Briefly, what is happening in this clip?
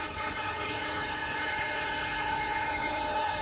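Air horn of an ALCo WDM 3A diesel locomotive sounding one long, steady blast as the train approaches people walking on the tracks.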